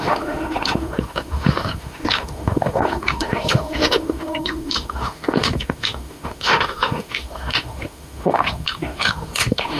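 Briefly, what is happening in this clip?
Close-up chewing and mouth sounds of a person eating rice and fish curry by hand: wet smacks and clicks throughout.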